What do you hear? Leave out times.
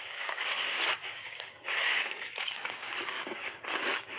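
Refrozen block ice coated in matcha powder being bitten and chewed.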